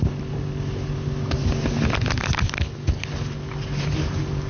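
Steady low machine hum, with scattered sharp clicks and a quick run of clicks a little over two seconds in.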